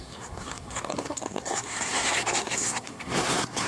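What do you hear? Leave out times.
Phone handling noise: two sharp taps.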